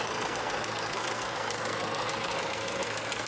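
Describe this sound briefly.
Ford 6610 tractor's four-cylinder diesel engine running loudly with a clattering diesel note as the tractor drives and drags a rear grading blade through soil.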